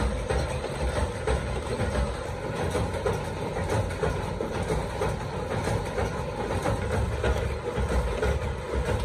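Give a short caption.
Metal-forming machinery running steadily for lamp screw shells, with a fast, dense clatter over a continuous hum.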